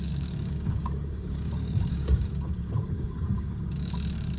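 Small boat on open water: a steady low rumble with wind and water hiss, the hiss fading after about half a second and returning near the end. A few faint clicks and knocks sound around the middle.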